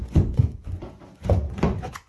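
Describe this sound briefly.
Quick thudding footsteps going down indoor stairs, mixed with knocks and rubbing from a handheld phone.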